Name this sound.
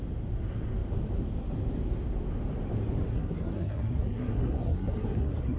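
train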